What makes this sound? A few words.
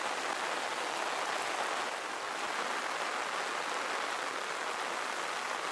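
rain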